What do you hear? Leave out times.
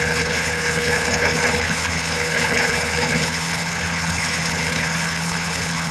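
1997 Sea-Doo SPX personal watercraft's two-stroke twin engine running hard at speed while towing a tube, with the rush of its jet wake and spray.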